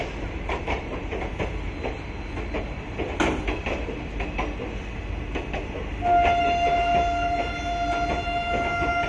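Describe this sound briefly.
Passenger coaches rolling past on the track, their wheels clattering steadily over the rail joints.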